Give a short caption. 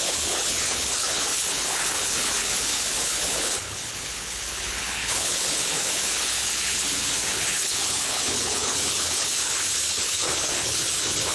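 High-pressure water spray washing a car, a loud steady hiss.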